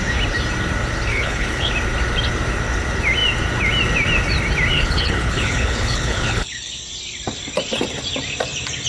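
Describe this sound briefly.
Outdoor ambience of birds chirping over a steady insect drone.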